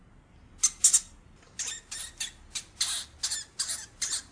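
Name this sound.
hamster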